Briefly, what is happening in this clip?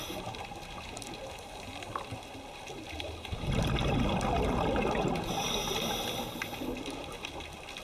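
Scuba regulator breathing recorded underwater.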